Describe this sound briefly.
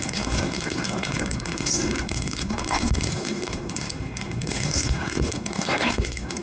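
Mustard and fenugreek seeds dry-roasting in a metal kadai, crackling faintly with a few sharp pops.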